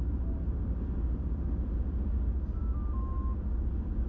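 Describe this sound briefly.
Inside-the-cab sound of a vehicle pulling away and driving along a road: a deep, steady rumble of engine and tyres.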